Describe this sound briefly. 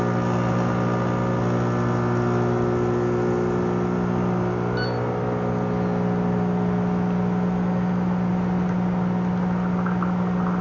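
Turin Capriccio espresso machine's pump running steadily through a shot pull: an even mains-pitched hum.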